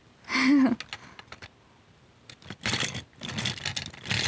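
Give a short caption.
Toy train engines and plastic playset pieces handled by hand.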